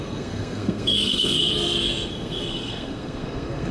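Road traffic passing close by, engines rumbling steadily, with a high-pitched vehicle horn sounding about a second in for over a second, then a shorter, fainter toot.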